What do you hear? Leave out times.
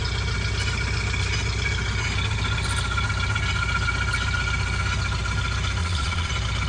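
Maruti Gypsy's engine running steadily in gear, driving the bare hub so that the newly fitted brake disc spins freely. Short, high ticks come and go over the steady hum.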